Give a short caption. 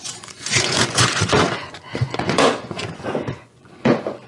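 Clear plastic cake carrier lid set back on its base and handled.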